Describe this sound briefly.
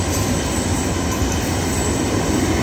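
Long single-deck passenger train passing close: a steady rush and rumble of wheels on the rails.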